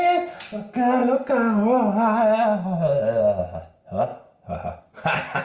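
A man's long, drawn-out burp that wobbles and slides down in pitch, then a few short bursts of laughter near the end.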